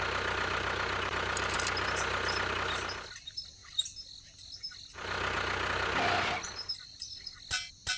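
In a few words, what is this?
toy motor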